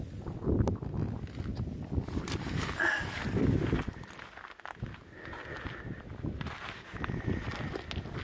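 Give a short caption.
Footsteps on loose gravel, irregular and uneven, with a few small clicks and the rustle of a hand-held camera being moved.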